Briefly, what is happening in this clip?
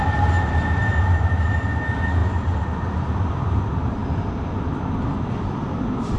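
Tram passing on the street.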